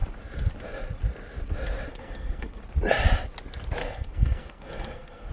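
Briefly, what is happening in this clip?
Mountain bike riding over a trail: the bike clicks and rattles.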